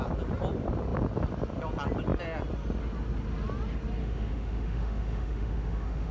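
Steady low rumble of a car ferry's engine running, with a faint steady tone joining about halfway through. Indistinct voices of people talking on deck are heard in the first half.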